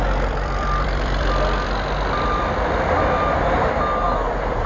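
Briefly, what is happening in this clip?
Diesel dump truck running with a steady low rumble while it tips its load of soil.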